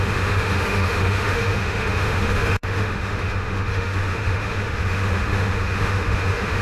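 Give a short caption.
Yamaha FZ6R motorcycle's 600 cc inline-four running steadily while riding, under a steady rush of noise.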